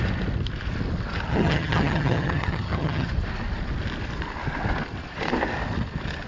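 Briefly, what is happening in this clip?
Mountain bike running fast down a dirt singletrack: tyres rolling over dirt and leaves, with the bike knocking and rattling over bumps, and wind buffeting the microphone.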